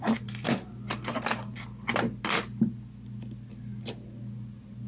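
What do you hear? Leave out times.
Small metal clicks and clinks of padlock parts and tools being handled while the lock is put back together.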